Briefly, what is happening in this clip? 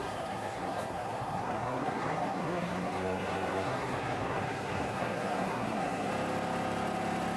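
GM TDH-5303 transit bus's two-stroke Detroit Diesel engine pulling under way.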